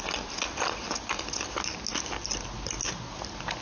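A mouthful of sushi roll being chewed close to the microphone: a run of small, irregular wet clicks and crackles from the mouth.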